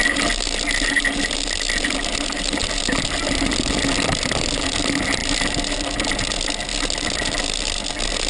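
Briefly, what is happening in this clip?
Mountain bike riding over a rough trail strewn with branches: a continuous loud metallic rattle of chain and frame, with tyres crackling over twigs.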